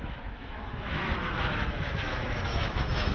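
Airplane passing low overhead: its engine noise swells about half a second in, with a high whine falling slowly in pitch as it goes over.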